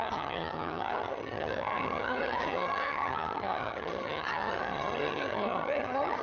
Coll!ège Twinger, rue Ovide, Strasbourg, France - School break in the Hall Collège Twinger, Strasbourg France
Recording of the morning school break in collège Twinger, Strasbourg, FRANCE.
Recorded with ZOOM H2 by the student.
LATI Program 2017